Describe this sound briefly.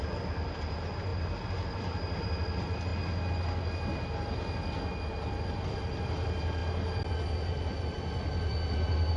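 Train running close by: a deep rumble under a steady high whine that slowly falls in pitch.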